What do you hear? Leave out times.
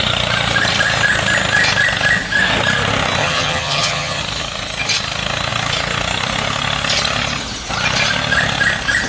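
A mini tractor's small motor running steadily under load, with two short runs of quick, high chirps over it.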